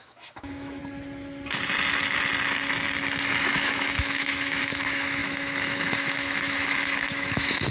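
Stick (SMAW) welding arc: a steady hum comes up about half a second in, then the arc strikes with a sharp crack about a second later and burns on with a steady crackling hiss as a stringer fill pass is run on a flat test plate.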